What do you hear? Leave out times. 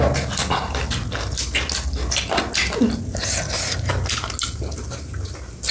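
Two people eating chicken curry and rice by hand: irregular biting, chewing and crunching on chicken pieces, with short wet mouth clicks and squishing of rice between the fingers.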